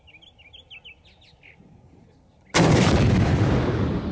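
An M136 AT4 84 mm anti-tank weapon is fired. A sudden heavy blast comes about two and a half seconds in and rolls on in a long rumble, and a second blast follows just under two seconds later, the round striking its target downrange. Birds chirp faintly before the first blast.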